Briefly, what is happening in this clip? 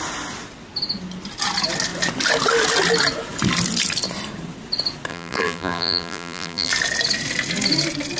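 Water poured from an aluminium kettle into a small plastic bottle, the gurgle rising in pitch as the bottle fills, with sharp clicks as the plastic and the kettle lid are handled.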